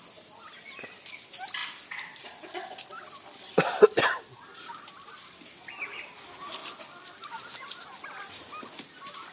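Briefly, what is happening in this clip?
A flock of young turkeys calling softly.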